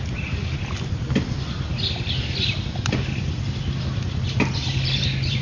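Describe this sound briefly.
A cast net and wet grass rustling.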